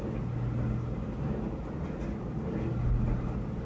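Steady low background hum and rumble with no speech, and a brief soft low bump about three seconds in.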